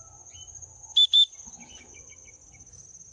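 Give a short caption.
Insects shrilling in one steady high drone across a rice field. It is cut by piercing short high whistled notes, some single and some in quick runs of three or four, which are much the loudest sounds.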